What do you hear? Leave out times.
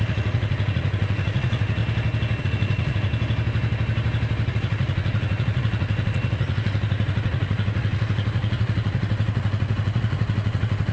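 Engine running steadily at constant speed: a loud, low, even drone that does not change throughout.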